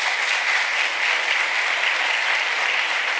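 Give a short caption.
Audience applauding, breaking out abruptly and keeping up steadily.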